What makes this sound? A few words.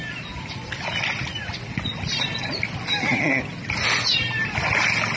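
animal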